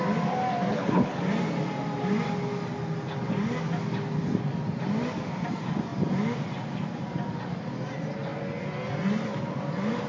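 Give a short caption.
Racing snowmobile engines running and revving in repeated short rises in pitch.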